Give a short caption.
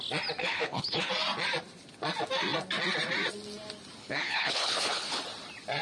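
Geese honking repeatedly in short calls.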